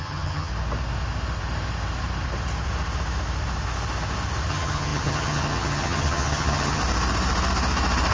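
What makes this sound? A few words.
diesel locomotive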